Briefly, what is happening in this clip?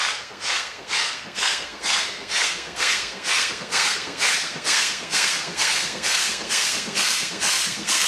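Steam locomotive 1501, a BR-built GWR 15xx-class 0-6-0 pannier tank, working hard as it pulls away with a goods train.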